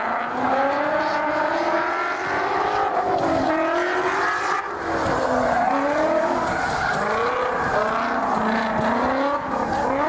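Ford Mustang drift car revving hard through a drift run, the engine pitch climbing and dropping again and again, with the rear tyres skidding and squealing as it slides sideways.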